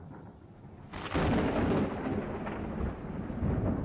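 Recorded thunder on the soundtrack: a loud crash about a second in, then a long rolling rumble that swells again near the end.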